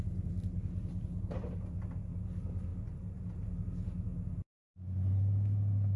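Dually pickup truck's engine running steadily under load as it pulls a travel trailer forward over soft sand, a deep low drone. The sound cuts out for a moment a little over four seconds in, then comes back louder.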